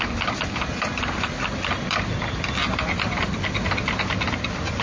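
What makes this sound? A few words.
knife chopping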